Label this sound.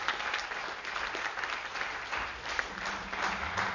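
audience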